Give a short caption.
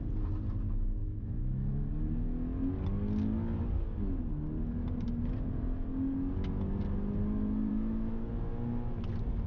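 Subaru BRZ's 2.0-litre flat-four engine heard from inside the cabin while it is driven hard through an autocross course. The engine revs up and down again and again, its pitch rising under throttle and falling off as the driver lifts, over a steady low road and tyre rumble.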